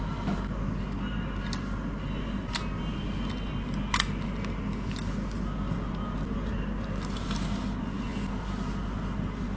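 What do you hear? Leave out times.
Scattered small clicks and scrapes of metal parts as a Shimano SLX baitcasting reel is worked apart by hand.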